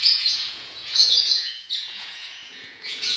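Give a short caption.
Many caged birds chattering and chirping continuously, with the rustle of dry seed mix being stirred by hand in a plastic tub.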